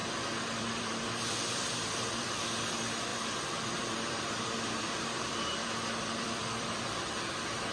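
An R160 subway train standing at the platform with its doors open, giving a steady hum with a constant low drone under an even rush of noise.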